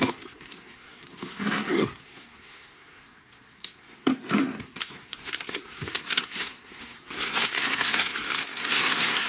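A cardboard shipping box being opened: tape tearing and flaps pulled apart with scattered crackles, then brown packing paper crumpling as it is pulled out, a dense, steady rustle over the last few seconds.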